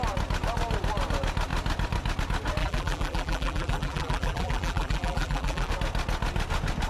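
1952 John Deere B's two-cylinder engine running under the driver, its exhaust giving a rapid, even popping.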